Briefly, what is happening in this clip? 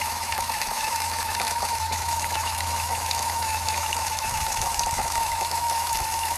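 Water gushing steadily from an outdoor tap into a stainless steel bowl, splashing as a Lakeland terrier bites at the stream. A steady high whine runs under the rush of water.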